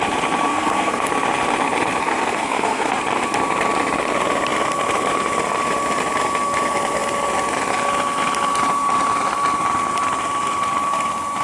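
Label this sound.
air blower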